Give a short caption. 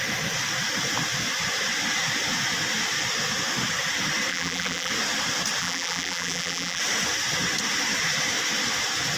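Fast-flowing river rushing steadily, a constant hiss of water.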